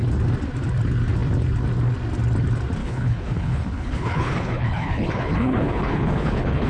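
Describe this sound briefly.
Steady low rumble of a vehicle on the move: engine drone and road noise, with no break or change in character.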